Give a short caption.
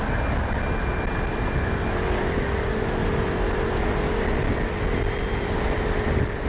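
Riding noise on a moving Yamaha Mio i 125 scooter.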